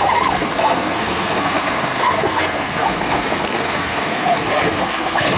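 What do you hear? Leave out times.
Water rushing down a small rocky waterfall, with splashing as an RC rock crawler's tyres churn through the flow.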